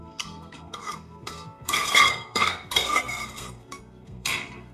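A perforated steel ladle scraping and clinking against a pressure cooker pot and a steel kadhai as boiled grated carrots are scooped out and tipped in. There are several strokes, the loudest about two to three seconds in and another near the end.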